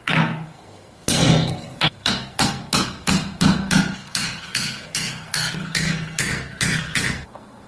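Blacksmith's hand hammer striking red-hot iron on a steel anvil: one blow, a short pause, then a steady run of ringing blows about three a second that stops with about a second and a half left.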